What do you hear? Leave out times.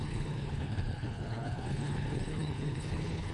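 Small model jet turbine on an RC race truck, heard close from on board, running loud with its pitch wandering up and down with the throttle.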